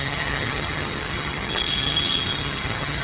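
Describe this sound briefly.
Steady street traffic rumble.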